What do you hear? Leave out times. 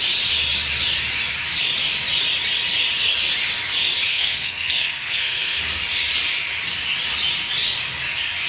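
Budgerigars chirping and chattering without a break, a dense mass of overlapping high calls.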